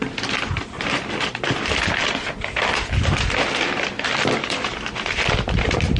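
Paper wrapping rustling and crinkling, with irregular small taps and clicks, as packed items are handled.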